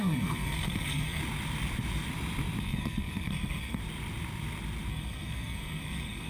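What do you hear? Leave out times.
Hawk Sky RC plane's electric motor and propeller running at a steady high-pitched whine, with wind rushing over the wing-mounted camera.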